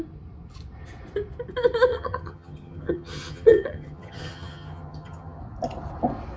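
A person eating fruit: quiet chewing and mouth sounds with scattered small clicks, and a short murmur of voice about one and a half seconds in.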